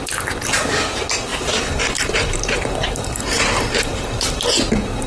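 Close-miked eating sounds: faint, irregular wet chewing and lip smacks as hard-boiled eggs in spicy sauce are eaten by hand, with squishes of sauce-covered fingers. A few slightly louder smacks come about four and a half seconds in.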